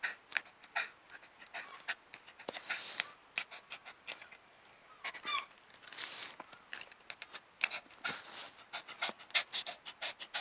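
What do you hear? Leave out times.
Cavalier King Charles spaniel panting hard with her mouth open and tongue out.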